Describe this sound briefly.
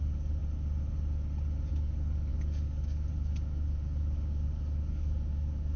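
Steady low hum of an idling diesel engine, heard inside a semi-truck cab. Now and then there are sharp clicks and taps from spice jars and cans being handled.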